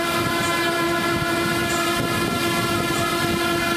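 Bus horn sounding one long, steady blast that starts suddenly and is held for several seconds, over the low running noise of the bus.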